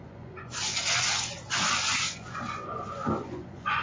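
Trading cards, plastic card holders and foil packs being handled on a table: two loud rushes of crinkly rustling about a second in, then softer scraping and a brief thin squeak, which comes again near the end.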